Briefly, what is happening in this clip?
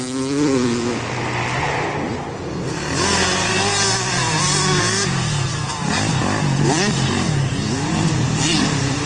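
Motocross dirt bikes racing, their engines revving up and down again and again as the riders work the throttle through jumps and turns. At times more than one bike is heard at once.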